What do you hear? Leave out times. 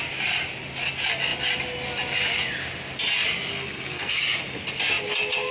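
Food-stall handling sounds.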